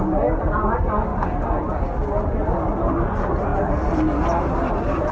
Soundscapes > Other
Sound environment in 'đám giỗ' party. Many people talk. Record use iPhone 7 Plus smart phone 2025.07.04 10:29